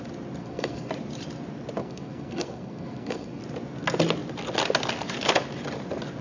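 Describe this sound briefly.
Cardboard booster boxes of plastic miniatures being handled and torn open.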